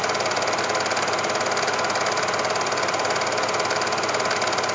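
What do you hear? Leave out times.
Cine film projector running: a steady mechanical whirr with a fast, even clatter that stays the same throughout.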